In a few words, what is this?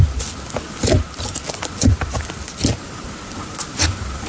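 slime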